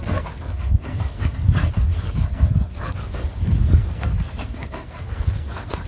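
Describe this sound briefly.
Springer spaniel panting eagerly, over low rumbling microphone noise.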